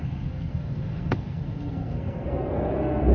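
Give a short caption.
A motor engine running, with a steady low rumble.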